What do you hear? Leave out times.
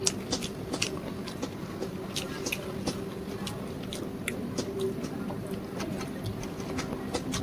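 Close-up chewing of a fried pakora, a hot dalle chilli fritter: irregular crisp crunches and wet mouth clicks over a faint steady hum.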